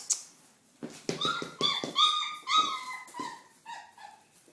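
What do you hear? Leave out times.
A litter of four-week-old Doberman pinscher puppies whining and yelping: many short, high cries overlapping one another.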